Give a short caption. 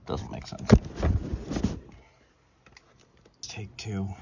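Small metal parts clinking and rattling in hand as caps and fittings are worked onto the hydraulic lines under the car.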